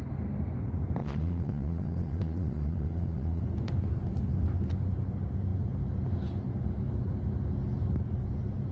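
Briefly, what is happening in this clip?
Intercity coach bus driving, heard from inside the passenger cabin: a steady low rumble of engine and road noise, with a few sharp clicks or rattles.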